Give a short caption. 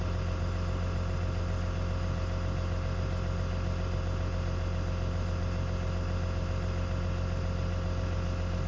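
Cat 315C L excavator's diesel engine idling steadily, heard from inside the cab: a deep, even hum with a steady whine above it.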